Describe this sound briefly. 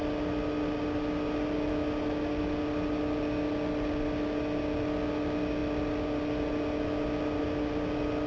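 Steady electric hum from running aquarium equipment, several held tones over a faint hiss, unchanging throughout.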